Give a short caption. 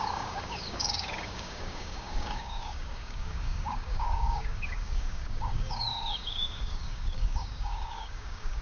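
Cape buffalo cropping grass close by.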